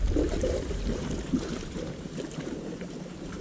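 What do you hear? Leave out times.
Sea water washing against a rocky shore, with wind buffeting the microphone in low rumbling gusts and a few short knocks.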